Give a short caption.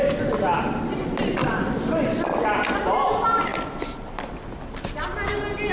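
Curling-arena ambience: indistinct voices of players talking on the sheets, with occasional sharp knocks scattered through.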